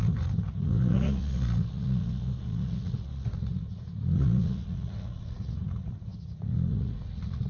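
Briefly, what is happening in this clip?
Engine of a half-cut car, the front half of a car rolling on a caster dolly, running and revving up and down several times as it drives slowly.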